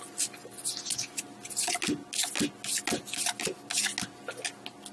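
A stack of hockey trading cards being thumbed through by hand: cards flicked and slid against one another, giving sharp papery clicks. They are faint at first, then louder and about two a second from about two seconds in.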